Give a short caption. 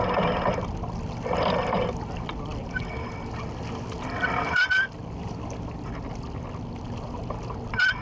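Steady wind and water noise of a sailboat under way.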